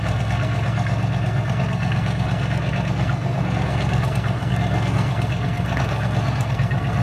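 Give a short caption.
Inboard V8 of a 1971 Correct Craft Barracuda idling steadily out of the water, cooled by a garden hose, its exhaust leaving through the transom outlets with cooling water splashing out.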